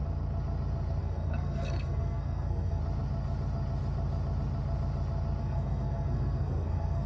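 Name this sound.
excavator engine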